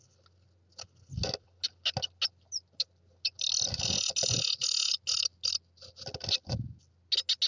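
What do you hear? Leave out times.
A great tit shuffling in its nest cup, its body and claws scratching and rustling the moss and hair lining in irregular bursts with a few soft bumps.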